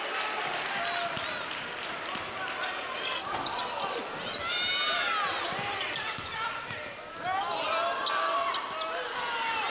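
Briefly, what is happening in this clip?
Live basketball game sound in a gym: a ball dribbling and bouncing on the hardwood, many short high squeals from sneakers on the court, and players and spectators shouting.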